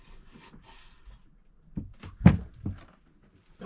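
A few short knocks and clinks of metal parts being handled, the sharpest about two and a half seconds in, as the tube bundle of a marine diesel's heat exchanger is slid out of its housing.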